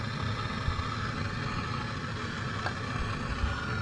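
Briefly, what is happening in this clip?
A steady motor hum throughout.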